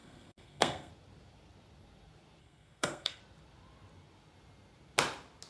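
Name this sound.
impact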